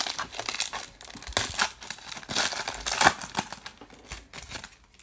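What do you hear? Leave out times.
Foil wrapper of a baseball card pack being torn open and crinkled by hand.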